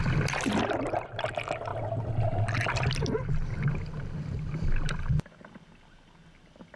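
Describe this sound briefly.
Water lapping and splashing around a sea kayak as it is paddled through shallow water.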